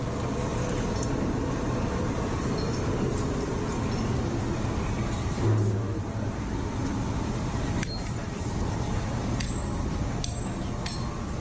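Steady din of sugar-mill cane-handling machinery with frequent metallic clinks and rattles from the chains of the cane conveyor and the hoist. A heavy low thump comes about five and a half seconds in.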